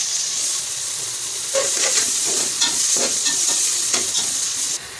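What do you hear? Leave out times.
Sliced onions sizzling as they fry in hot oil in a pressure cooker pot, with a steel slotted spoon scraping and clinking against the pot as they are stirred.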